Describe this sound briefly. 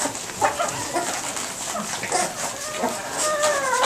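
Two-week-old standard poodle puppies whining and squealing while they nurse.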